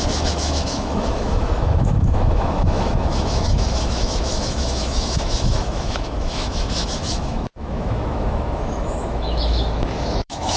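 A cloth rag rubbing and wiping over a steel plate, a steady scuffing sound. It cuts out sharply twice in the second half.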